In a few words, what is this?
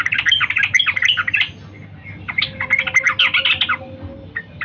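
bulbul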